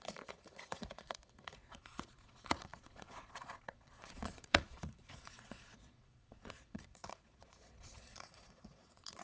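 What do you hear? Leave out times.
Cardboard phone packaging being handled and opened by hand: paper tearing and crinkling among scattered taps and knocks against the box.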